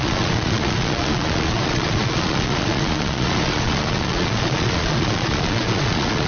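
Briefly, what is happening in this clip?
Small waterfall pouring over a rock ledge into a rocky creek: a steady, unchanging rush of falling and churning water.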